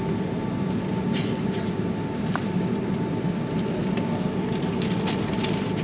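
Cabin noise inside an Airbus A330-200 airliner over the wing, its jet engines running during pushback and taxi: a steady low rumble with a thin constant whine above it. There is a small tick about two and a half seconds in.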